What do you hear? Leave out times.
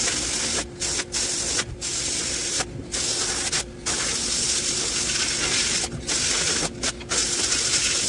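Sandblasting cabinet's blast gun hissing as abrasive strips old rust and paint off steel reel-mower parts, stopping and starting in short bursts as the trigger is released.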